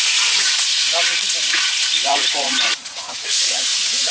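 Spice-coated grouper pieces sizzling steadily as they deep-fry in hot oil in a large wok over a wood fire. The sizzle dips briefly about three seconds in.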